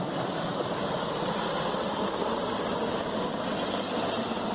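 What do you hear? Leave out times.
Large turbine helicopter running steadily overhead while carrying an underslung container, a continuous loud engine-and-rotor noise that holds unchanged.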